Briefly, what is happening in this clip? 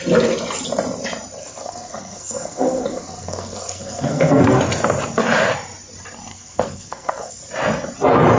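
Liquid poured from a small glass jar over a sheet of embossed silver, splashing and running off into a plastic basin in irregular gushes.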